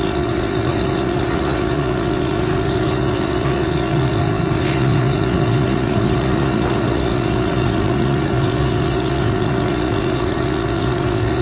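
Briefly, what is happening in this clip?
Aquarium air pump humming steadily, with air bubbling through the water of a goldfish bowl.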